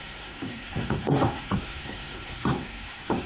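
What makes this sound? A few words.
spatula stirring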